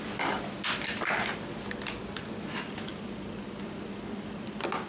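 Light clicks and knocks of an APM 2.8 flight controller board and its wires being handled and turned onto its side on a tabletop: several in the first two seconds, then one more near the end, over a faint steady hum.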